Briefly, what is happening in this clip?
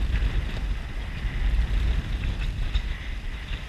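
Wind buffeting the camera microphone: a constant low rumble, with a steady higher rushing hiss over it.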